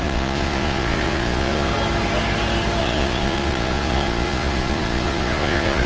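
Fire appliance's engine running steadily at a constant speed, a continuous drone with a low rumble, as the aerial platform's water jet is in use. Faint voices come through in the background.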